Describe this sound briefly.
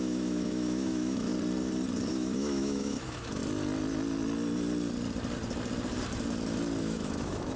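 Beta Xtrainer two-stroke dirt bike engine running on and off the throttle, its pitch rising and falling as the rider works it.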